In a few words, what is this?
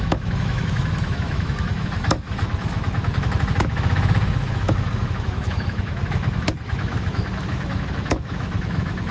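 knife chopping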